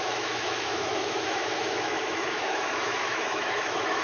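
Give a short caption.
Dog grooming force dryer blowing air through its hose nozzle: a steady, loud rush of air over a low hum.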